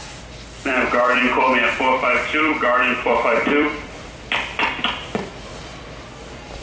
PA Advert and Announcement home depot
An advertisement being interrupted by announcements in Home Depot
female, field-recording, home-depot, male, public-address, voice